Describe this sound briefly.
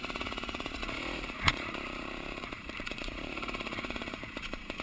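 Trials motorcycle engine running at low revs on a rough trail.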